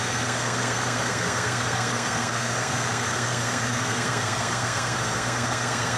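Electric blower running steadily, pushing air through a foil dryer duct: an even rush of air over a constant low hum.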